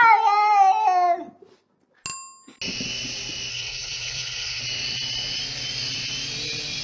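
A cat meows loudly, one drawn-out cry that rises and then falls, lasting about a second and a half. A short bell-like ding follows, then a steady high-pitched whine of a small electric toy's motor.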